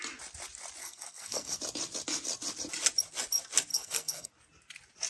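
Hand pruning saw cutting through a lemon tree branch in quick back-and-forth strokes, the strokes stopping a little over four seconds in, with a few more just before the end.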